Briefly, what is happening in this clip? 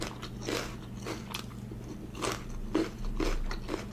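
Close eating sounds: crisp crunching and wet chewing clicks as spicy raw shrimp salad is eaten with sticky rice and raw vegetables.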